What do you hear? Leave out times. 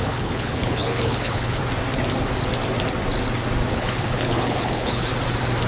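Steady rain pattering onto wet pavement and puddles, with a steady low hum underneath.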